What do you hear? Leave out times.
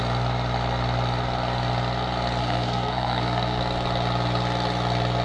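International 453 tractor's diesel engine running under load while pulling a plough.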